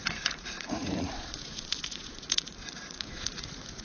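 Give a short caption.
Small kindling fire of twigs and birch crackling with scattered sharp pops as it catches.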